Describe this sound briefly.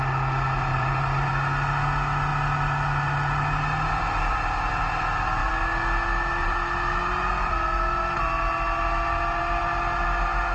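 BMW S1000R's inline-four engine running at road speed over a steady rush of wind and road noise.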